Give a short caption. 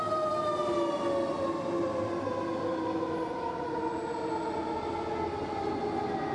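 Fire engine siren sounding continuously while the engine responds.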